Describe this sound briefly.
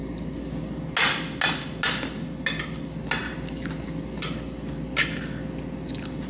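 Metal spoon and fork clinking and scraping against a ceramic plate.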